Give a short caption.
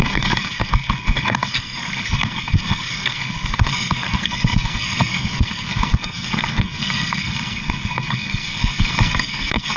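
Mountain bike descending a forest trail covered in dry leaves: a steady rushing noise of rolling and wind, broken by many sharp knocks and rattles as the bike hits bumps.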